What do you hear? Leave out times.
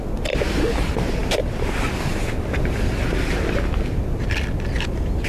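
Parts of a Trangia camping stove set being handled: a few sharp clinks and knocks of aluminium cookware.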